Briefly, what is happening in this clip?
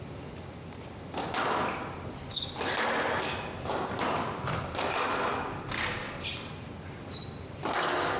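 Squash rally.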